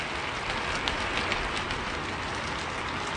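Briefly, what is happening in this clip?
Steady rain.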